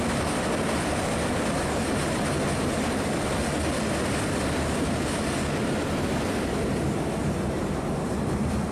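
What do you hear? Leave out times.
Two coupled V/Line VLocity diesel multiple units passing over a railway bridge.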